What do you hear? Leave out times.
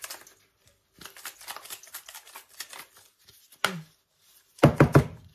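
Spice jars being opened, shaken and set down next to a stainless steel mixing bowl: irregular clicks, rattles and knocks.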